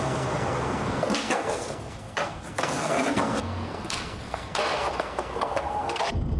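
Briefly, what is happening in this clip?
Skateboard wheels rolling on concrete, broken by several sharp clacks of the board popping and landing. The sound changes abruptly a few times where one clip cuts to the next.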